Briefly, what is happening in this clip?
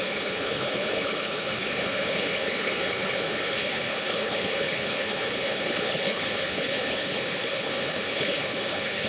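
Pillar drill running steadily with its bit cutting through the friction lining of a truck clutch plate, a constant motor hum with a grinding, squealing edge.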